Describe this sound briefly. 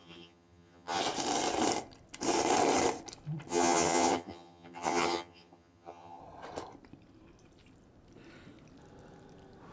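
A person slurping instant ramen noodles.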